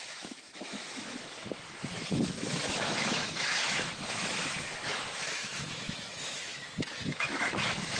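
Skis sliding and scraping over snow, a hiss that swells and fades as the skiers turn, with wind buffeting the microphone and a few short knocks.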